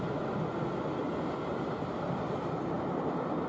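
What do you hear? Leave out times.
Double-headed Class 47 diesel locomotives, twelve-cylinder Sulzer engines, coasting past with a long train of coaches rolling by behind.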